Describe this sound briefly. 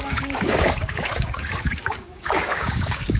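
Shallow muddy water splashing and sloshing as someone wades through it and gropes along the bottom with bare hands.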